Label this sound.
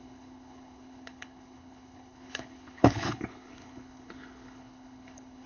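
handling noise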